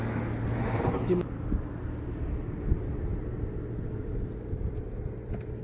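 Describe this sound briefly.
Motorway traffic passing.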